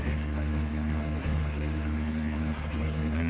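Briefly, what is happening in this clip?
Zetor Crystal 16145 tractor's six-cylinder turbo diesel running steadily as it drives, heard close to its vertical exhaust stack, with a steady high whine above the engine.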